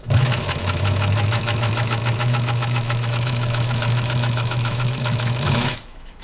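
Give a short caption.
Quick runs of hammer taps on leather over a block, each stroke sharp with a slight ring, in three bursts.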